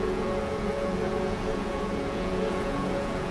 Soundscapes > Urban
Urban Hell
Slow, lush title track, rainy city with sirens, etc.
rain, urban, atmosphere, cops, riot, city